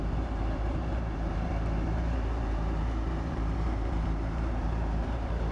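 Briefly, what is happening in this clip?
Massey Ferguson 240 tractor's three-cylinder diesel engine running steadily under load, driving a wheat thresher through its PTO shaft, with the thresher's drum running as straw is fed in.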